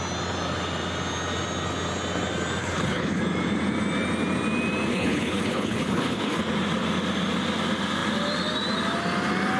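Rolls-Royce Tornado APU gas turbine in a modified Robinson R22 spooling up on its automatic start: a steady jet-engine rush with several whines slowly rising in pitch as it grows a little louder. The turbine is accelerating after light-off, a start the pilot judges very good.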